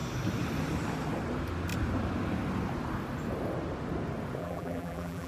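Steady low background rumble of open-air noise, with one faint click about two seconds in.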